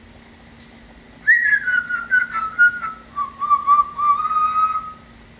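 African grey parrot whistling: starting about a second in, a whistled phrase slides down from a high note, then holds a lower, wavering tone in short broken notes for several seconds before stopping.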